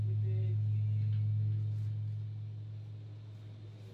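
Electric guitar through an amplifier holding a low, steady note that slowly fades away over the last couple of seconds.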